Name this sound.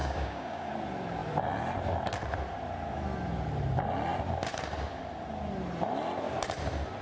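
car exhaust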